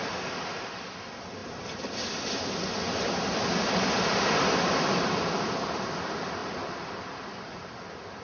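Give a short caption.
Sea waves breaking and washing up on a beach.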